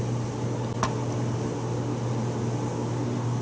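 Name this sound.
machine hum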